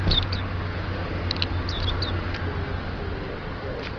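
Japanese white-eye giving short, thin high calls: a quick cluster at the start and another about one and a half to two and a half seconds in, over a steady low hum.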